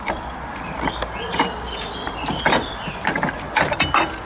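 AL-KO caravan hitch lock being handled on the hitch head: a string of irregular metallic clicks and clunks.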